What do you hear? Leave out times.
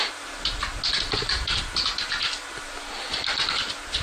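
Typing on a computer keyboard: rapid runs of keystrokes broken by a few short pauses.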